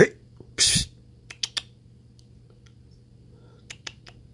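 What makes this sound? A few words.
sneeze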